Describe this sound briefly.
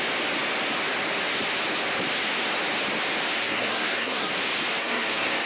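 Steady rushing of a speeding motorboat's churning wake, with wind on the microphone.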